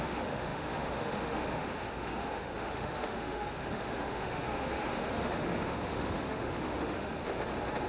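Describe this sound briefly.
Drift kart's engine running at speed, heard from on board the kart: a loud, steady din with a faint whine that rises and falls a little.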